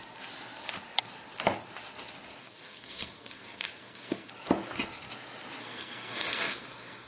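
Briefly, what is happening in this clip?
Large kitchen knife cutting through a flaky baked pie crust: scattered crisp crackles of the pastry breaking, with small sharp knocks as the blade meets the pie tin and board.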